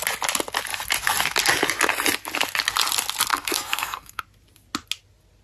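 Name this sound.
soap wrapper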